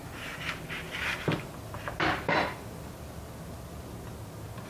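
Cleaver chopping green bell pepper into rings on a wooden cutting board: a few light knocks of the blade, then two sharp, louder knocks about two seconds in, a third of a second apart.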